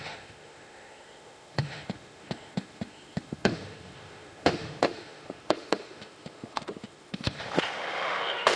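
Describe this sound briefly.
Fireworks display: a rapid string of sharp bangs and crackles from bursting shells.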